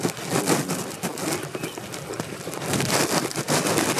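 Footsteps of several people walking: many quick, irregular scuffs and clicks.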